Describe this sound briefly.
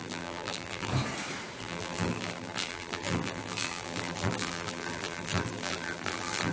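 Sheet-metal factory machinery running, with mechanical punch presses stamping.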